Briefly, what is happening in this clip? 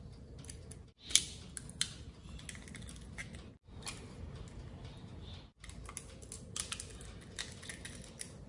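Close-up handling sounds of eggs being cracked into aluminium foil tins: sharp clicks and crackles of eggshell and foil.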